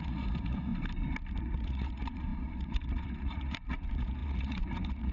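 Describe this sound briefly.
Loud wind buffeting on a camera-mounted microphone during a fast downhill mountain bike ride on a dirt trail, mixed with the rumble of tyres on dirt and rattles and knocks from the bike. The noise drops away briefly several times.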